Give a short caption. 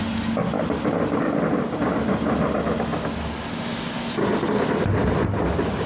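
Aerial fireworks shells bursting in a continuous run of bangs and crackling.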